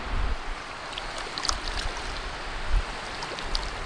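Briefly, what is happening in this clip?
Creek water running steadily, with small splashes and trickles as hands rinse trout fillets in the shallow water.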